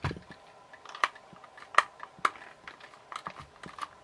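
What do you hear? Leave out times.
Small screwdriver taking the screws out of a plastic toy car's chassis: irregular light clicks and ticks of the driver, the screws and the plastic body being handled, with a few heavier knocks.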